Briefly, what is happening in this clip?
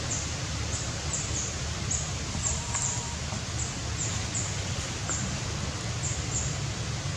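Outdoor forest ambience.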